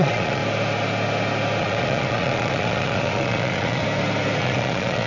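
Steady machinery hum inside a submersible's cabin: a constant low drone over an even hiss. A brief falling voice sound comes less than half a second in.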